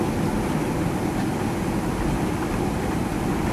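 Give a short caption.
Boeing 767-300ER heard from the cabin on the landing roll: a steady rumble of engine and runway noise, with the engine's thrust reverser open.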